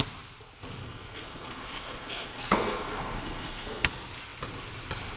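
Basketball bouncing a few times on a hardwood gym floor, sharp irregularly spaced bounces, with a couple of short high sneaker squeaks about half a second in.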